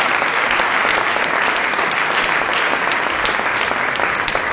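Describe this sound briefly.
Audience applauding steadily.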